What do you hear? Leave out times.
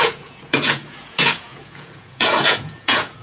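Metal spatula scraping and knocking against a metal wok as a saucy pork and string-bean stew is stirred: six quick strokes, irregularly spaced.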